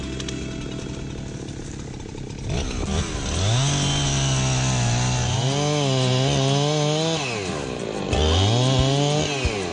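STIHL MS251 two-stroke chainsaw idling, then revved up into the brush and limbs: the engine note climbs, holds under load while cutting, and drops back to idle, twice. It starts climbing again near the end.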